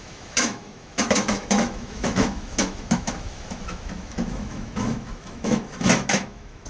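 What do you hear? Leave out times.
Steel ammo can's lid being handled with gloved hands.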